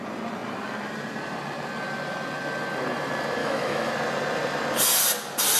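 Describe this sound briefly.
Spindle of a Bridgeport Explorer I CNC vertical mill spinning up in high range toward about 1900 RPM.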